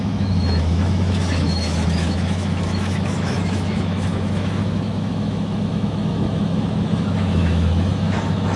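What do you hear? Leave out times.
Komatsu PC200 hydraulic excavator's diesel engine running under load, its pitch dipping and rising as the hydraulics work, with clanks and knocks from the machine.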